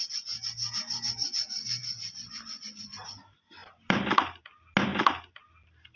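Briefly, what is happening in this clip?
Dry, dusty brick-dirt balls crushed and rubbed by hand: a crunchy crumble early.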